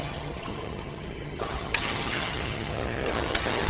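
Badminton rackets striking a shuttlecock: three sharp hits, about one and a half to two seconds apart, ringing in a large hall over a steady low hum.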